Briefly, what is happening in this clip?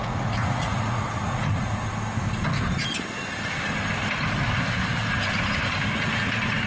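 Caterpillar 963C tracked loader's diesel engine running steadily as the machine travels and pushes dirt with its bucket, with scattered metallic clanks and knocks from the crawler tracks and bucket.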